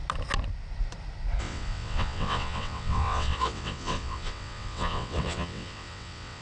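Wind buffeting the microphone in an uneven low rumble. Three sharp clicks and knocks of handling come in the first second, with a few fainter ones later.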